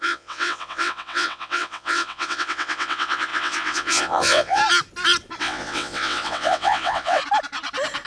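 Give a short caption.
Egyptian geese calling.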